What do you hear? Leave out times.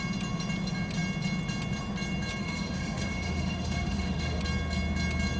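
Approaching DE30AC diesel-electric locomotive.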